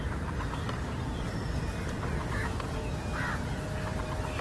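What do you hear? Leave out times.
Crow cawing.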